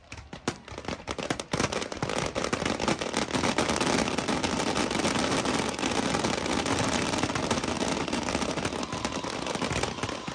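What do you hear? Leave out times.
Aerial fireworks display.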